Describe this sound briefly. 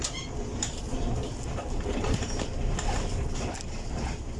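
Cabin noise of a Mercedes-Benz Citaro G C2 articulated city bus on the move: a steady low rumble of engine and road, with frequent small rattles and knocks from the interior fittings.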